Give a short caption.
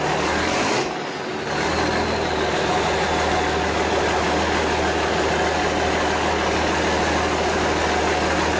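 John Deere 4440's turbocharged six-cylinder diesel running at idle.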